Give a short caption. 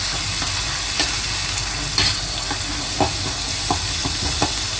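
Spatula stirring and scraping chilli sambal with stink beans in a wok as it sizzles over the flame: a steady sizzling hiss with sharp scrapes of the spatula against the wok at irregular moments.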